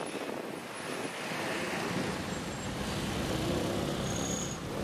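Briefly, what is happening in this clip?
Street traffic noise.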